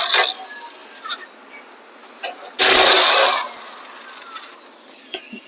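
Corded electric power tool, used as an impact wrench on the nuts of a baler's reel assembly, running in two short bursts of under a second each, about three seconds apart, with a few light metallic clicks between them.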